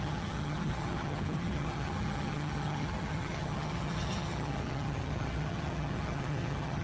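Steady low background rumble, with a few faint clicks about four seconds in.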